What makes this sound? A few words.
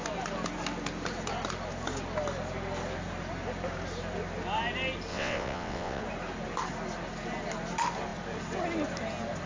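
pickleball paddle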